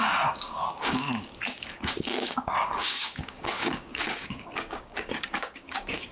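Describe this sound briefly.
Close-miked eating sounds: biting and chewing fried chicken covered in melted cheese, with crunches and many quick, irregular wet mouth clicks.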